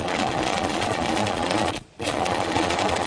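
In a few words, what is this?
sewing machine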